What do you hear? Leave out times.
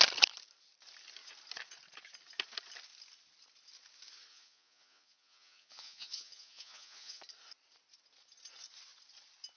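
Climbing gear on a harness (quickdraws and carabiners) clinking and jingling, with rustling clothing and hands and rock shoes scraping on limestone, all close to the microphone.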